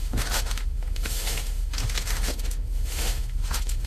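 A thin plastic bag and foil and plastic sweet wrappers crinkling and rustling in irregular handfuls as wrapped sweets are scooped up and dropped into the bag.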